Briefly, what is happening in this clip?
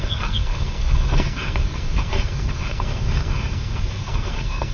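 Animal calls.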